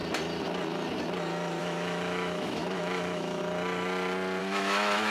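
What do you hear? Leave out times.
Hyundai Genesis Coupe race car's engine heard from under the car at speed, its pitch repeatedly falling and rising as the driver comes off and back on the throttle through corners.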